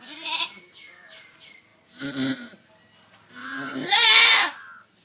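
Goat doe in labour bleating three times, short calls followed by a longer and loudest third bleat, as the kid is being delivered.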